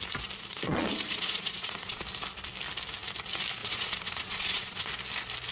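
Pork chops sizzling and crackling in hot oil in a cast-iron skillet, a steady hiss with fine pops. A single sharp thump sounds about a second in.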